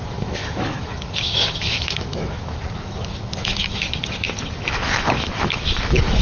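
Crunching, crackling footsteps on frozen grass and patchy snow as dogs run and play in a yard, coming thicker in the second half.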